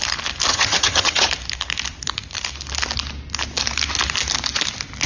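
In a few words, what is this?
candy wrapper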